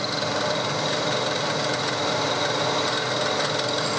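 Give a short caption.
Milling machine running a spiral end mill that cuts into a metal block, a sustained grinding, rasping cut over the steady hum of the spindle.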